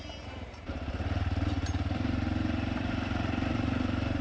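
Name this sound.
motorcycle engine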